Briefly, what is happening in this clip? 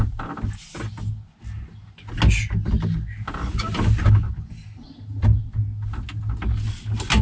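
Small metal and plastic parts clicking, knocking and rattling as they are handled and fitted to a tractor's steering column.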